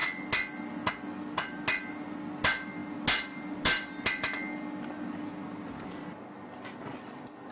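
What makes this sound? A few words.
blacksmith hammer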